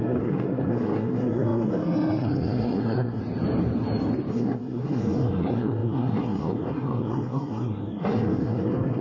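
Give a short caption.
Two heavy cruise-missile blasts.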